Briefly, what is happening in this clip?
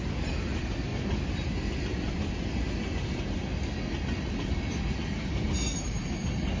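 Empty open-top hopper cars of a freight rock train rolling past: a loud, steady rumble of steel wheels on rail.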